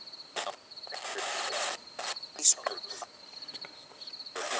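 A cricket chirping in short, repeated high trills, interrupted several times by bursts of hiss about a second long that are louder than the chirping.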